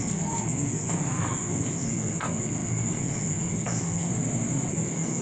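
Crickets trilling steadily at a high pitch, breaking off briefly every second or so, over a faint low hum and a few small clicks.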